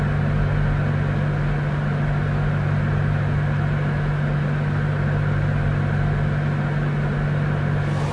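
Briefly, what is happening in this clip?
Desktop PC cooled by a Corsair H55 all-in-one liquid CPU cooler, running under a CPU stress test and heard through the closed case. Its fans and pump make a steady whirring hum with a low buzz. The CPU fan is spun up to about 1580 RPM under the load.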